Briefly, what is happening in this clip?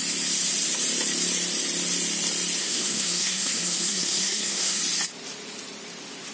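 Spotted dove meat sizzling in a small pot over a portable butane canister stove, the burner hissing steadily, with a few light clicks of a utensil stirring.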